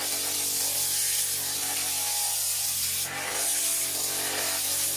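Washing-machine motor driving a homemade wood lathe with a steady hum, while sandpaper held against the spinning wooden workpiece gives a continuous hissing rub.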